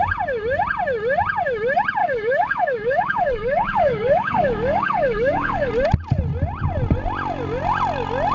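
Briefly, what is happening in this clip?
Police siren on a fast yelp.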